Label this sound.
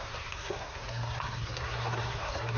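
river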